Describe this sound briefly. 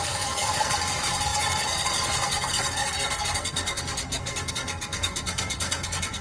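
Small electric motor driving a Meccano gear train, running steadily: a continuous mechanical whir of meshing brass gears with a steady high whine.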